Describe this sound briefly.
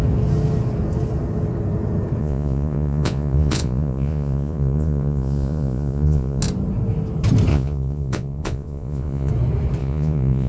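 Steady low rumble of a Scania K360iB coach on the move, engine and road noise heard from inside the cabin, with scattered clicks and knocks throughout.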